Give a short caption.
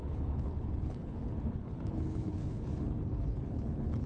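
Car engine heard from inside the cabin under hard driving, its pitch climbing and dropping again and again, over a steady low road and tyre noise.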